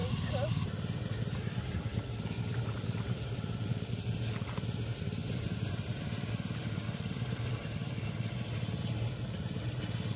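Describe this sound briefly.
A small engine running steadily somewhere off in the distance, a continuous low drone at constant pitch.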